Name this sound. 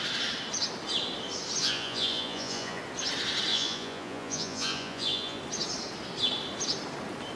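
songbirds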